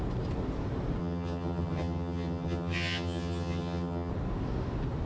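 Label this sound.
vehicle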